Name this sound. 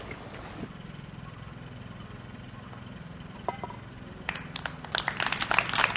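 applause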